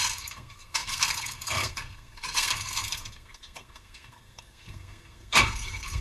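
Ratchet spanner worked on bolts in a car's engine bay, in rasping bursts about a second apart, then a sharp metal knock and a heavy thud about five and a half seconds in.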